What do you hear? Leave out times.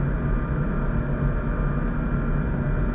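Steady cabin noise inside a Bombardier CRJ700 regional jet on approach: an even rush of airflow and the drone of its rear-mounted General Electric CF34 turbofans.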